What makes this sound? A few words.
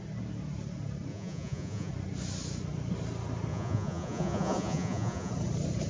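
vehicle engine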